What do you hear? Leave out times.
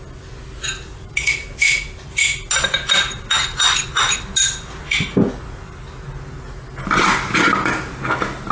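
Small clinks and taps of a spoon and fruit against a glass mason jar as berries are spooned in.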